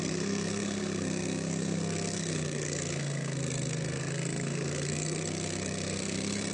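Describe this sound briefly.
Stock V-twin garden tractor engine running hard while pulling a weight sled.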